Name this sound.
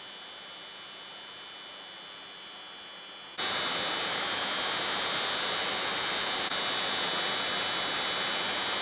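factory machinery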